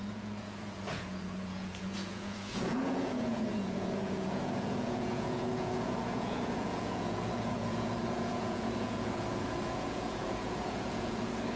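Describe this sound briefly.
Lamborghini Sián FKP 37's V12 engine idling.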